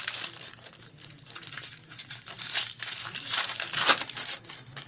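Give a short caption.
Foil wrapper of a trading-card pack being torn open and peeled back by hand: steady crinkling with several sharper rips and crackles.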